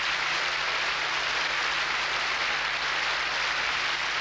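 Audience applauding, a steady, unbroken clapping.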